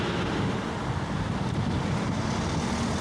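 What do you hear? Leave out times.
Road traffic passing on a street, with wind buffeting the microphone.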